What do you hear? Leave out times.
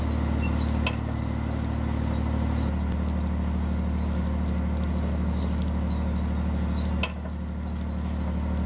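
Steady low hum of a fishing boat's diesel engine running, its pitch shifting abruptly a few times, with faint high squeaks and clicks from the rope being handled.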